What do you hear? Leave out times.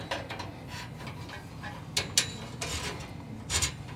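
Network cables being handled and pulled through a rack-mounted pass-through patch panel: scattered clicks, taps and rustles of cable jackets against the metal rack.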